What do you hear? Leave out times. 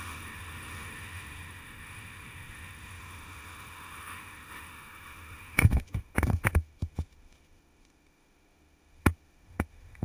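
Low, steady rumble of air rushing over a helmet camera's microphone during a base-jump descent.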